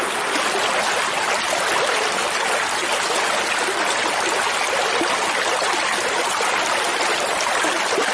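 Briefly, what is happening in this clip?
Water flowing and trickling steadily, an even bright wash with fine crackle and no deep rumble.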